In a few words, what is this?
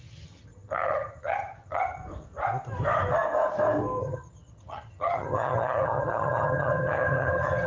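dog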